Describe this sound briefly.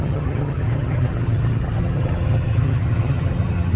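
Farm tractor engine running as it drives about the yard towing a feed-mixer wagon.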